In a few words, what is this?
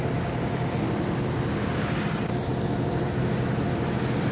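boat engine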